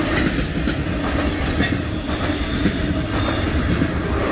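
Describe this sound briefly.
Double-stack intermodal well cars of a freight train rolling past at speed: a steady rumble of steel wheels on rail, with irregular clacks over the rail joints and a steady wheel squeal.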